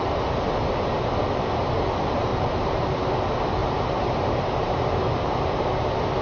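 Steady cockpit noise of a Boeing 747 in flight: an even rush of airflow and engine noise with no distinct tones.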